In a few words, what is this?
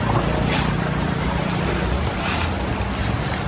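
water splashing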